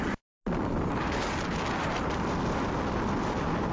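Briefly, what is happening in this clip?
Strong mountain wind buffeting the microphone in a loud, steady rush.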